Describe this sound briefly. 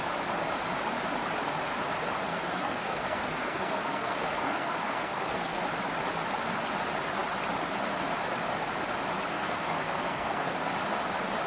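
A stream running over rocks: a steady, even rush of flowing water with no breaks or changes.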